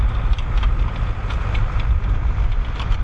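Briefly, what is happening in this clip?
Tractor engine running steadily under load in the field.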